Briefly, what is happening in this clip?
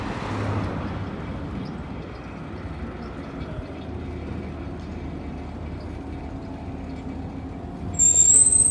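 Steady street noise near a railway station.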